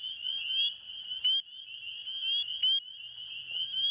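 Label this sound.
frog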